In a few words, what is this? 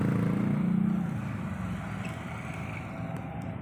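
vehicle engine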